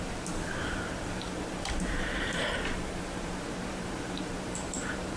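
A few faint computer mouse clicks, spread irregularly, over a low steady electrical hum.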